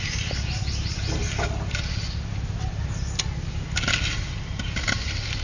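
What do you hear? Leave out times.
Hands working wet colour onto clay pots, with a few sharp clicks and taps against the pots, while birds chirp faintly.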